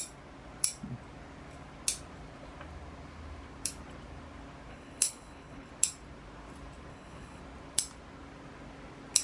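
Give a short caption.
Small bonsai scissors snipping the new shoots of a sekka hinoki cypress.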